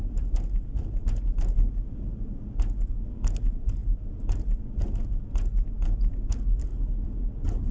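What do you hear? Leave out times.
Road noise heard inside a moving car's cabin: a steady low rumble of tyres and engine at cruising speed, with frequent small rattles and clicks from inside the car.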